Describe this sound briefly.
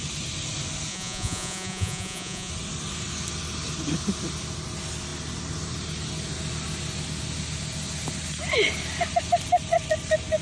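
Steady low rumble of vehicles and running machinery.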